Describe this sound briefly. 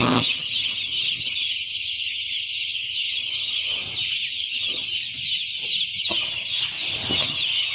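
A dense chorus of hundreds of young chicks peeping all at once: countless short, high, overlapping chirps that each slide downward, running on without a break.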